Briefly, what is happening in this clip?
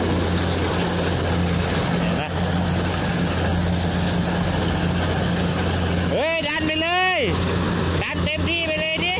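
Kubota combine harvester running steadily while cutting ripe rice: an unbroken low engine drone under the clatter of the machinery.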